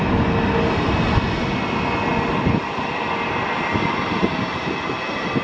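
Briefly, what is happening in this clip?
Jet noise from a Boeing 777-300ER's GE90-115B turbofans at approach power on landing: a steady rush with high whining fan tones.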